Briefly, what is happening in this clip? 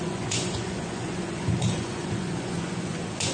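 Tactile micro switches clicking as they are pressed, with the relay they drive snapping on and off to switch a light bulb: six sharp clicks at uneven intervals, over a faint steady hum.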